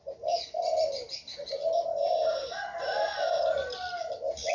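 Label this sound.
dove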